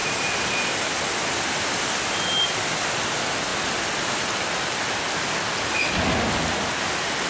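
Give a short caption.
Water pouring over a low concrete dam's spillway, a steady, even rush.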